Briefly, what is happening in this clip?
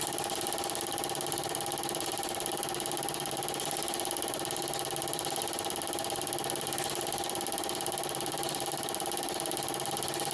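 Film projector running.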